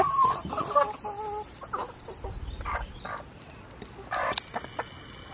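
Chickens clucking, with several short calls scattered through and the loudest one about four and a half seconds in.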